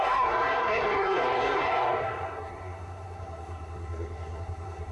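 Kansas City Southern Railroad train horn sounding one long multi-note chord that cuts off about two seconds in. A low, quickly pulsing rumble of the passing train carries on underneath and after it.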